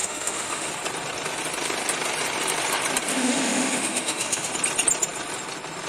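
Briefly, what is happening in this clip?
Drill press running with its bit cutting through a thin metal disc: a steady, dense grinding noise, with a few sharp clicks along the way.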